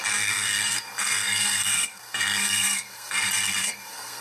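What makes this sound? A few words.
grinder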